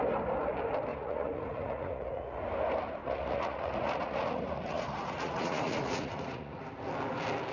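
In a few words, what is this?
jet engine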